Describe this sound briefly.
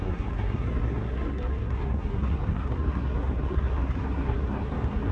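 Volvo BM farm tractor diesel engines running steadily.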